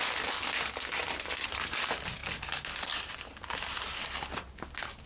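Plastic snack wrapper crinkling as it is torn open and a chocolate wafer is slid out of it, a run of crackly rustles that is loudest at the start and again about two seconds in.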